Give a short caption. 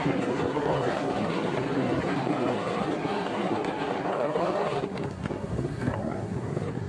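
Vehicle driving along an unpaved dirt road: steady road and engine noise with wind buffeting the microphone.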